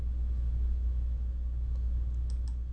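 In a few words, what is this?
mouse click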